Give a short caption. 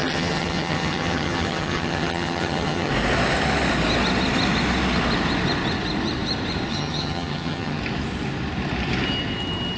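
Renault Master box truck's engine running as it drives along the street and past, with road noise throughout.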